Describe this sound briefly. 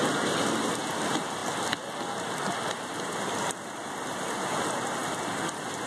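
Steady rain falling on surfaces, an even hiss with a few faint ticks.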